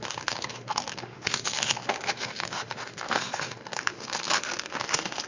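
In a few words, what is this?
card pack wrapper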